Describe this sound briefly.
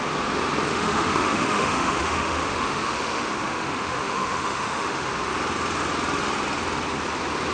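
Several go-kart engines running together as the karts race around an indoor track inside a large hall.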